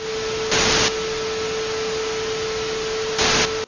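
Steady static hiss with a constant mid-pitched hum under it. The hiss swells into two louder bursts, one about a second in and one near the end, then cuts off suddenly.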